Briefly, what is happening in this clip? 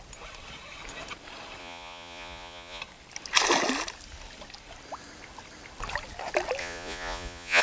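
A hooked bass thrashing and splashing at the water's surface close to shore as it is reeled in.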